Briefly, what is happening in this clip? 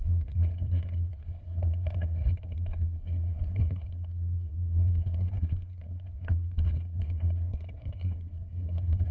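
Mountain bike ridden over a frozen, rough forest trail, heard from a handlebar-mounted camera: a loud, steady low rumble with frequent sharp knocks and rattles as the bike jolts over bumps.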